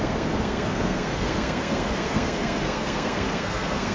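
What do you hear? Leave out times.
Steady rushing of river water, an even hiss with no break.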